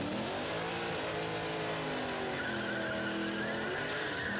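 Car doing a burnout: the engine is held at high revs, its pitch wavering up and down, and a steady tyre squeal joins in about halfway through as the rear tyres spin and smoke.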